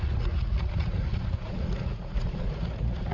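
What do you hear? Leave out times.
Wind buffeting a cyclocross racer's camera microphone while riding, a steady low rumble, with scattered knocks and rattles from the bike on the course.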